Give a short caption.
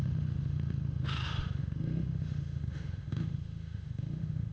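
Kawasaki KLX 140L dirt bike's single-cylinder four-stroke engine, fitted with an aftermarket exhaust pipe, revving up and down through turns.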